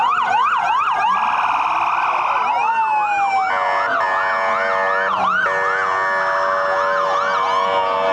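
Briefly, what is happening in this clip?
Several emergency-vehicle sirens sound at once, overlapping slow rising-and-falling wails and fast yelps.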